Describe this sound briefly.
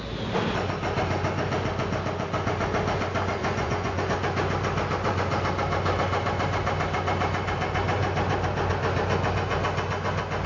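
An engine on construction machinery running steadily, with a fast, even throb and a low hum.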